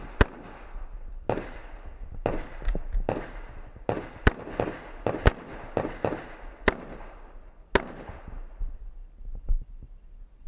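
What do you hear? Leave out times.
Pistol shots from a CZ SP-01 Shadow fired during a practical-shooting stage, in quick pairs and short strings, each with an echoing tail.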